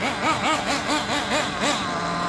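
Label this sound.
RC car engine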